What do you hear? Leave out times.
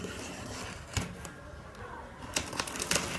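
A taped cardboard shipping box being handled and turned over: cardboard and packing tape rustling.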